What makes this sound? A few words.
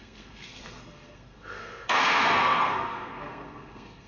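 impact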